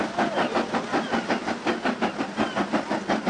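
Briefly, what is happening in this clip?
Steam locomotive working hard with a passenger train.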